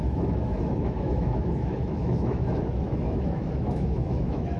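Alstom Movia R151 MRT train heard from inside the car while running at speed: a steady low rumble of wheels on rail.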